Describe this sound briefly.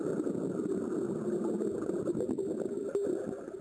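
Muffled rushing and gurgling of water heard through an underwater camera, with many short knocks and clicks scattered through it.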